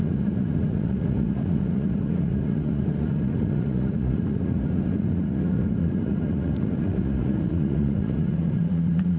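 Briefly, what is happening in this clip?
Cabin noise inside a Boeing 737-800 taxiing, its CFM56-7B jet engines running steadily at taxi power: an even drone with a few held tones.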